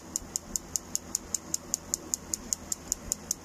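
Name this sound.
spark igniter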